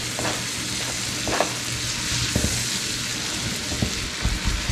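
Chopped red onion sizzling in melted butter in a hot wok, just added to start sautéing, with a steady hiss. A spatula stirring it gives a few short knocks and scrapes against the pan.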